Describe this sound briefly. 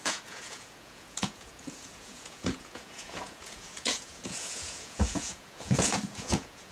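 Books being handled and arranged: scattered taps and knocks as covers meet and are set against each other in a row.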